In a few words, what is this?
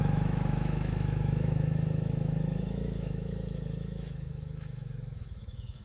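motorcycle engine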